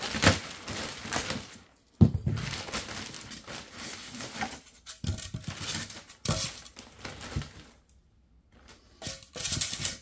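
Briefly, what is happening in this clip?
Cardboard and plastic packaging being cut and torn open with a dull throwing knife.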